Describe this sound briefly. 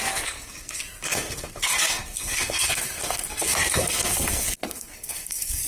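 Metal hand tools, a pickaxe and shovel, scraping and knocking on loose stone rubble in irregular strokes, with a few louder clattering strikes.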